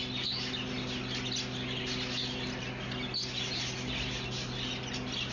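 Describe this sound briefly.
Budgerigars chattering and chirping in a cage.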